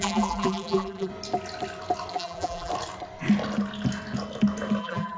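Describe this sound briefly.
Liquid dripping and trickling in a rapid, irregular patter of small drops and splashes, over a steady sustained tone.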